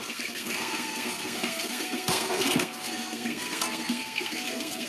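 Liquid being scooped from a large metal pot and poured back, an even splashing and pouring rush that swells briefly about halfway through.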